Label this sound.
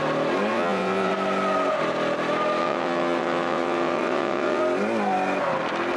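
car engine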